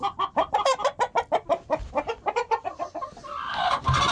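A flock of chickens clucking in a fast, rowdy string of short calls. About four seconds in there is a louder, harsher burst with a low thump.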